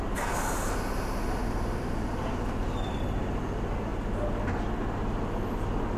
Underground to Piccadilly Circus
Underground train approaching Piccadilly Circus station